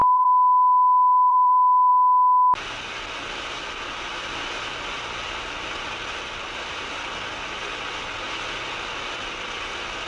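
Television colour-bars test tone, one steady pure beep, cuts off about two and a half seconds in. It gives way to the steady hiss of TV static (snow).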